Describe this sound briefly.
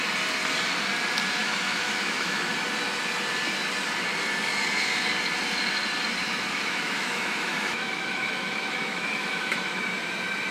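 Small wheeled painting robots running across the floor: a steady electric motor whir with several thin whines that waver now and then, plus a few faint ticks.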